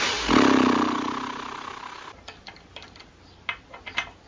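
A whirring hiss that starts suddenly and fades over about two seconds, then a handful of light, irregular metallic clicks as a socket tool works the timing-belt tensioner nut on a Ducati Hypermotard 1100 engine.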